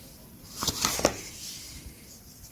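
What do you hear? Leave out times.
Leather hides being handled and turned over.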